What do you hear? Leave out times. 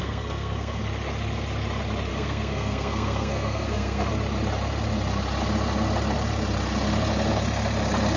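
Sonalika tractor's diesel engine running steadily under load, driving a Shaktiman rotavator through wet mud.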